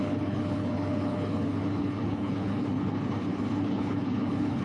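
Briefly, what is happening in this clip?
Komatsu PC210LC-8 crawler excavator running its diesel engine while travelling on its steel tracks, the track links clanking and clicking rapidly.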